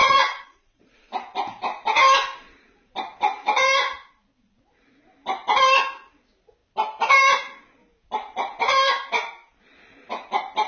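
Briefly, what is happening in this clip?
A hen cackling (the Turkish 'gıt gıt gıdak').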